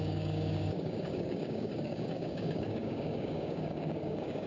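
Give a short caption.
Claas combine harvester running while harvesting rice: a loud, steady engine and machinery drone whose low hum shifts abruptly a few times.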